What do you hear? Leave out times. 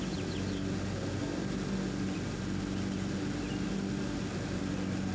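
A vehicle engine idling steadily.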